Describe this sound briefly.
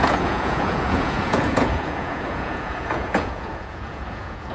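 Narrow-gauge train running away along the track, its coach wheels clicking over the rail joints, the sound fading steadily as it recedes.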